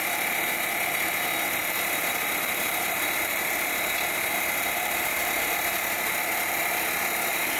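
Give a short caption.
Steady drone of running machinery, with a few constant high tones and no strikes or clanks.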